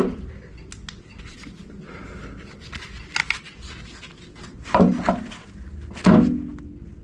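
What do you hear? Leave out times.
Hands working on a garden tractor's belt pulley and drivetrain: scattered clicks and light metal knocks.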